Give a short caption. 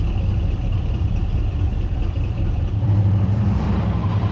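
Car engine running with road noise, a steady low drone.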